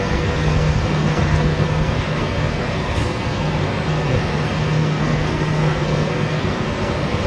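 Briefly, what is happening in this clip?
Southern Class 377 Electrostar electric train standing at the platform with its equipment running.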